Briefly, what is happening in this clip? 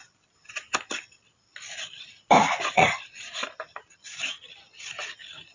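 Fresh coconut flesh being scraped out of a half shell with a metal spoon in short, irregular strokes, coarse flakes dropping into a steel bowl.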